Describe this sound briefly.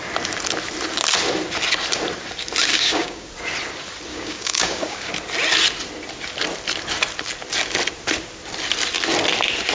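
Handling noise of a fabric softbox being stretched over an LED panel's frame: intermittent rustling and crinkling of the fabric, with scattered sharp clicks and knocks from the frame rods.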